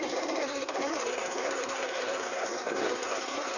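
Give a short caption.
Garbage truck running at close range with a steady rattling mechanical noise.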